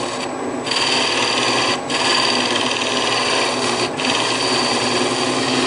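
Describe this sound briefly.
A turning gouge cutting big leaf maple spinning on a wood lathe: a continuous scraping hiss of the cut, broken by short pauses when the tool comes off the wood, over the lathe's steady hum.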